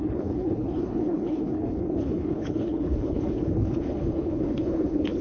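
A steady low rumbling drone, with faint scattered clicks over it.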